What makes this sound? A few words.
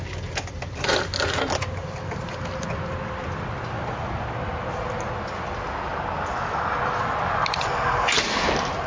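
door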